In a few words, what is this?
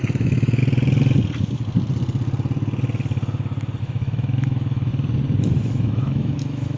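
engine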